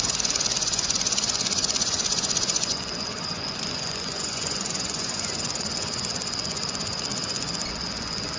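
Grasshopper stridulating: a continuous, fast, high-pitched buzzing trill that drops in loudness about two and a half seconds in. A brief low knock sounds near the end.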